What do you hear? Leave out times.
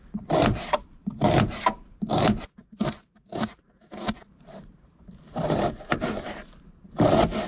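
Kitchen knife cutting an onion on a cutting board.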